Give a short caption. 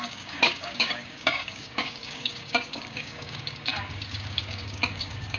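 Sliced onions frying in oil in a metal wok, a light sizzle, while a metal spatula stirs them, with frequent short clinks and scrapes of metal on the pan.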